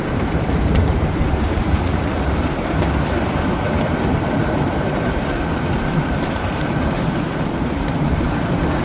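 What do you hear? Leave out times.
A vehicle driving slowly over lake ice, with a steady low engine and tyre rumble and a few faint ticks.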